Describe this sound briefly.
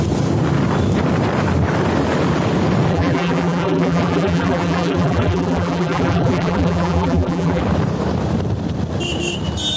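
Wind buffeting the microphone over the steady running of a two-wheeler riding along a road.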